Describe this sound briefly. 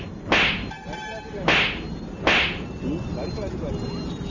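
Six sharp whip-like swishes at irregular intervals, each loud and brief, laid over a steady bed of street traffic noise and faint voices.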